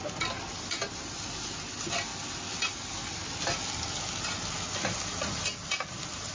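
Sliced onions sizzling in hot oil in an aluminium pressure cooker, sautéing until soft. A spatula stirs them and knocks and scrapes against the pot in scattered sharp clicks.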